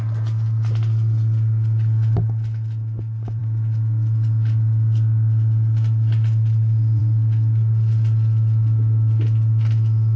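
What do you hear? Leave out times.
Vinyl LP playing on a turntable: a loud, steady low hum dominates, with faint shifting notes above it and scattered clicks of surface noise.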